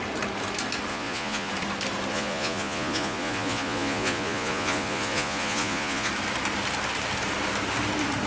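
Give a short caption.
HO-scale model freight train in motion: the Hornby Jouef 141 TA steam locomotive model's electric motor whirs and the wagons' wheels roll with a steady rushing sound. Irregular sharp clicks come as the wheels cross rail joints and points.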